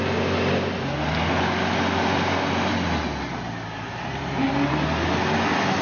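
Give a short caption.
Heavily loaded timber truck's diesel engine revving hard as it forces its way through a deep mud rut.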